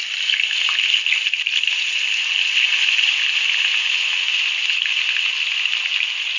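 Hot oil sizzling loudly and steadily around freshly added chilli-masala-coated fish pieces deep frying in a small pan.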